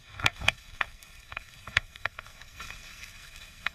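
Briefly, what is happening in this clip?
Skis sliding and carving down packed snow: a continuous scraping hiss of the edges, broken by scattered sharp clicks and knocks.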